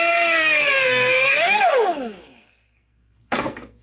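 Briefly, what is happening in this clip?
Handheld angle grinder cutting through a 5/16-inch steel bolt held in locking pliers: a loud whine that dips in pitch each time the wheel bites into the metal.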